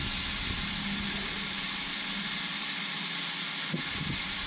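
Small electric cooling fans on an RC car's brushless motor and ESC running, a steady airy whir. A light click about four seconds in.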